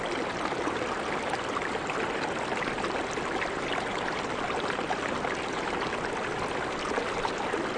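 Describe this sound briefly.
River water flowing, a steady, even rushing of the current.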